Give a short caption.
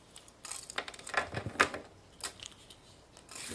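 Wrapper on a surprise egg being torn and crinkled as the egg is unwrapped and opened, in irregular rustling bursts with a couple of sharp clicks.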